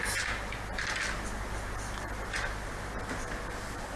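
Computer keyboard keys clicking as a short word is typed, in a few quick clusters of keystrokes during the first two or three seconds.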